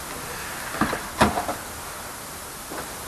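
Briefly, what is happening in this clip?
A handful of light clicks and knocks from hands handling plastic trim panels in a car's front compartment.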